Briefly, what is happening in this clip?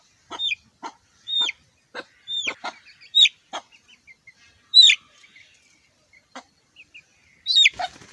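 Aseel chick peeping.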